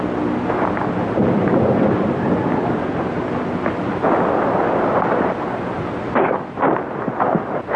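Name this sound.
laughter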